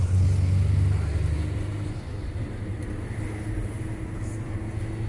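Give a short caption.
Bus engine running, heard from inside the passenger cabin.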